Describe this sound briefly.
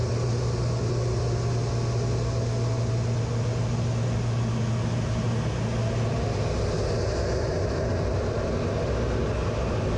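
Steady engine and airflow noise heard inside the cockpit of an A-10 Thunderbolt II in flight.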